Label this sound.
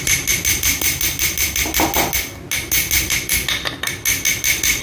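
hammer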